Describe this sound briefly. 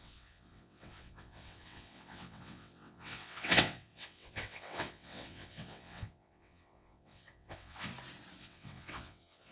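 Watch packaging being handled and opened by hand: irregular rubbing, sliding and scraping of box and wrapping, with a couple of sharper knocks and pauses between bursts.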